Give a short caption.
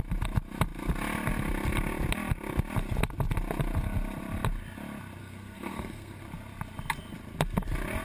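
Dirt bike engine revving up and down while riding a rough trail, heard from the rider's helmet.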